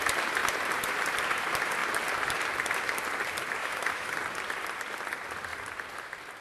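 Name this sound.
applause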